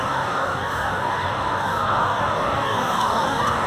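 Steady road traffic noise from cars passing on a divided road.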